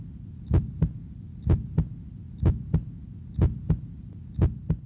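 A heartbeat: a double thump, lub-dub, about once a second over a steady low hum, six beats in all, the hum dying away near the end.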